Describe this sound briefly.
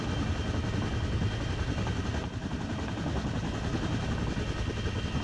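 Military helicopter running, heard from inside its open-door cabin: steady rapid rotor chop under a constant high engine whine.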